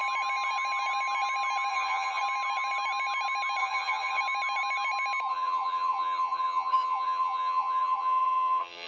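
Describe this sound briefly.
Midland weather radio sounding a warning alert: a fast repeating siren-like warble over a steady, loud long tone.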